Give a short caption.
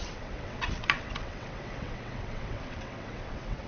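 Ceramic plates and a fork clinking against each other and the table as they are handled.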